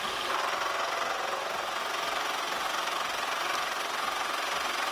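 Vertical milling machine running, its end mill cutting down the rocker pedestal bosses on an aluminum cylinder head with a steady, rough cutting noise. The tone brightens about half a second in.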